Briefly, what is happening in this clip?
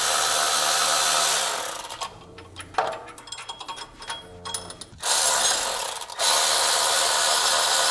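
Cordless electric ratchet spinning out the half-inch alternator bracket bolts.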